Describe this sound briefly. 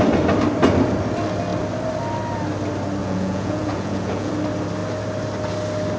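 Large hydraulic demolition excavator working.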